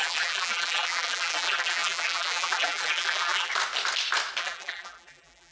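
Applause from a small audience: many separate hand claps that die away about four and a half seconds in.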